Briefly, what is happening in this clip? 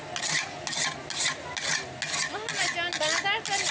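A metal ice-cream pot turned by hand in a bed of crushed ice, with a spatula scraping the freezing milk off its inner wall in repeated strokes and ice crunching against the pot. The scraping keeps the sheer yakh from forming ice crystals.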